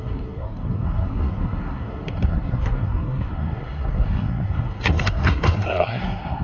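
Wind rumbling on the microphone, with a quick run of about five sharp knocks a little over four and a half seconds in.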